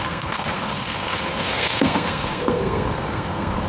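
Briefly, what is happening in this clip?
Bees buzzing over a steady outdoor background hiss, with a few short sharp clicks or rustles.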